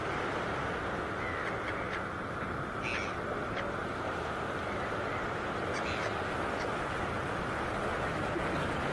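Steady wash of surf and wind on the shore, with a few short gull calls over it. Several short, sharp little sounds come near the end.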